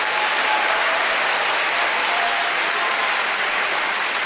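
Audience applauding, steady and dense, easing off slightly near the end.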